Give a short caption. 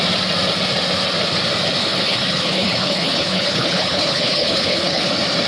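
Caterpillar D6T crawler dozer's diesel engine running steadily as the dozer tracks through floodwater, over a constant rushing noise from the churned water.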